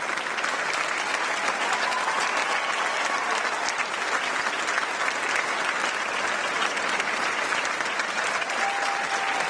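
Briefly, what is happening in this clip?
Theatre audience applauding steadily in a dense, even wash of clapping.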